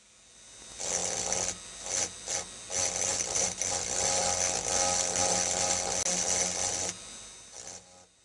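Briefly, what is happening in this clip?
A drill engraving handpiece's spinning point grinding into an optical crystal perfume bottle.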